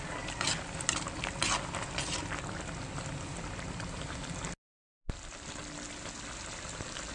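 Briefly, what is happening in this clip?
Pork cooking in coconut milk in a metal wok, with a steady sizzle. A metal spatula stirs it, clicking and scraping against the pan at times.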